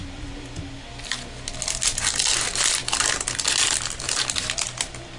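Foil wrapper of a trading-card pack crinkling and tearing as it is ripped open by hand, a dense run of crackles that is busiest in the middle of the stretch.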